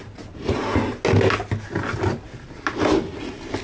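Hard plastic carrying case being handled and shifted on a table: a few knocks and scrapes, the loudest a dull thunk a little over a second in.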